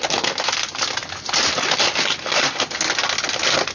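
A trading-card pack's wrapper being torn open and crinkled by hand, an irregular crackling with several louder rips, then the cards sliding out.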